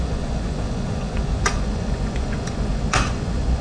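Computer keyboard being typed on: faint key taps and two sharp key strikes about a second and a half apart, the second louder. The two strikes are the Enter key running two commands.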